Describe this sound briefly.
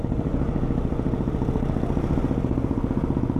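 KTM Duke 200's single-cylinder engine, heard from the rider's seat. It runs steadily.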